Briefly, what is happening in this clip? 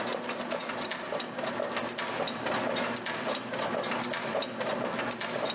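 Artos CS-6-E wire cutting and stripping machine running, its mechanism making a fast, steady clatter of clicks over a low motor hum.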